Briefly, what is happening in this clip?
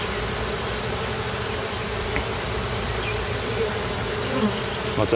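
Honeybee swarm buzzing with a steady low hum at close range as the bees crawl up a wooden ramp into a hive. A steady high-pitched tone runs above the hum.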